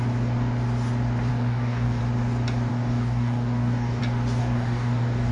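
A small electric motor humming steadily, low and even, with a couple of faint light rustles.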